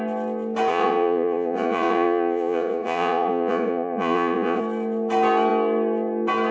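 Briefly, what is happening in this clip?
Full peal of three swinging bronze church bells, tuned roughly F♯¹, G♯¹ and C♯² and cast by the Fischer brothers of Trnava, ringing together.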